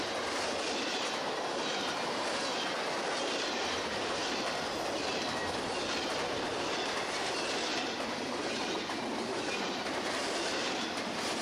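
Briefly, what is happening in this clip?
Cars of a CSX intermodal freight train rolling steadily past at close range, a continuous loud rumble with the wheels clicking rhythmically over the rail joints.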